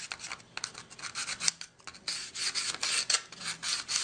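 Sandpaper rubbing back and forth on the edge of a hard plastic model-kit part, scuffing it matt so the glue will grip. A run of quick scratchy strokes, with a short pause about two seconds in.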